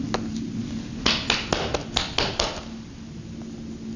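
Fingers clicking and tapping on the plastic casing of a BMW ConnectedRide Navigator while working its battery out: about six sharp clicks in quick succession, starting a little over a second in.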